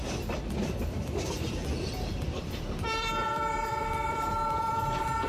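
Meter-gauge passenger train running, its wheels rumbling steadily on the track. About two and a half seconds in, the locomotive's horn starts a long, steady blast of several tones together and holds it.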